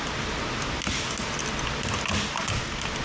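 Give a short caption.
Scattered clicks and light knocks of metal and plastic, about ten in all and unevenly spaced, as a screwdriver pries the aluminium heat shield loose from an Apple Wi-Fi unit's plastic housing on a steel workbench. A steady low hum runs underneath.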